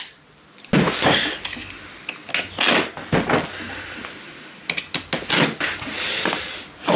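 A box cutter slicing through packing tape on a cardboard box, heard as several short rasping cuts and scrapes, mixed with knocks of the cardboard being handled.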